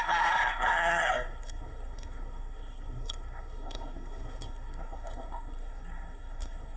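A rooster crowing once, loud and about a second and a half long, its last note falling in pitch. Faint short clicks follow.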